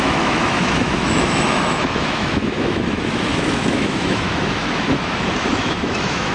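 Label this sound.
traffic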